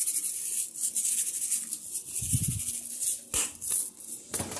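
Seasoning shaker shaken over steaks in a pan, a rapid gritty rattle for the first couple of seconds, followed by a few sharp clicks, the loudest about three and a half seconds in.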